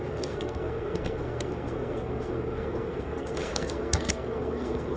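Computer keyboard keys tapped in short, scattered runs of clicks, over a steady low hum.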